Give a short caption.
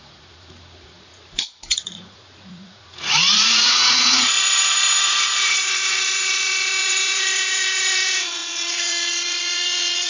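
A power drill spins up and runs steadily.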